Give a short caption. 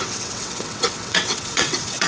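Metal spoon scraping and tapping against a nonstick frying pan while stirring chopped onions, over a steady sizzle of the onions frying.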